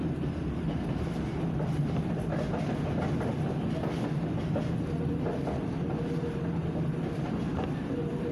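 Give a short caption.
Nankai Koya Line train running, heard from inside the passenger car: a steady low hum and rumble.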